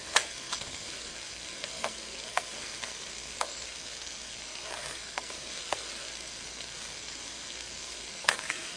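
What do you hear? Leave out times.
Corn snake striking and coiling around a live mouse, scuffling and knocking against the plastic enclosure floor: scattered light knocks.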